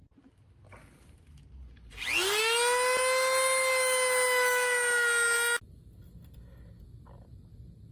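Corded Dremel rotary tool spinning up with a quickly rising whine, then running at a steady high pitch while trimming the edge of a piece of ABS plastic sheet. It cuts off suddenly.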